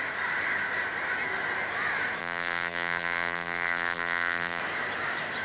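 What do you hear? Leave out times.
Many crows cawing at once, a continuous overlapping chorus.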